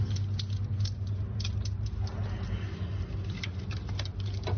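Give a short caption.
Corrugated plastic split wire loom being handled and worked over engine harness wires: irregular crinkling, clicks and scrapes, over a steady low hum.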